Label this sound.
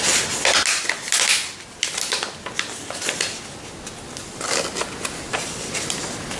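paper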